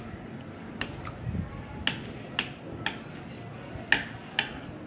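Eating sounds: about eight sharp clicks and taps at irregular intervals from utensils and chewing while eating. The loudest comes about four seconds in.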